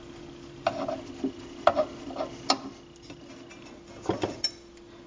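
Small metallic clicks and taps from handling the parts of a Harman Kardon ST 7 linear tracking turntable during disassembly, about half a dozen spread out, over a faint steady hum.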